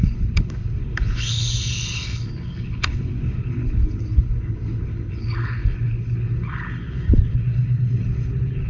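Steady low rumble of wind on the microphone in an open boat, with scattered clicks and a couple of knocks near the end, and a brief hiss about one and a half seconds in.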